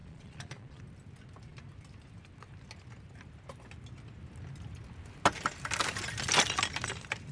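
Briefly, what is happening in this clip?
Slowly moving lava flow whose cooling crust cracks and breaks apart, giving scattered glassy clinks and crackles over a steady low rumble.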